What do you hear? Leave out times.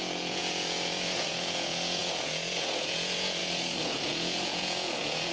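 Gas string trimmer engine running continuously, its pitch wavering up and down as the trimmer is worked along the grass.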